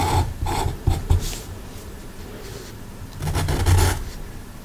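Black fine-point Sharpie marker scratching on sketchbook paper in short back-and-forth strokes as it fills in a solid black area. There is a quick run of strokes in the first second and a half, then a louder patch of strokes around three and a half to four seconds.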